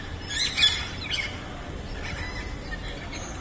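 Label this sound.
parakeet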